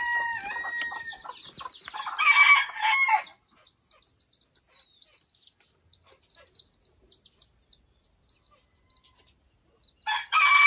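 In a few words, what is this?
rooster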